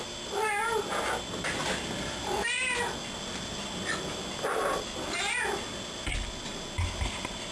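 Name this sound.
cat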